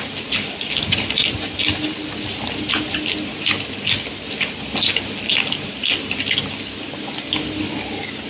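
Close-miked chewing of soft rice mixed with lentil dal: faint, irregular wet smacks and clicks of the mouth, about one or two a second.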